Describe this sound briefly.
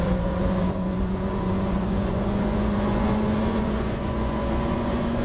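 Mazda MX-5 race car's four-cylinder engine heard from the cockpit under full throttle.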